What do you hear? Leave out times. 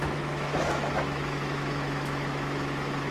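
City bus engine running at a stop with a steady low drone.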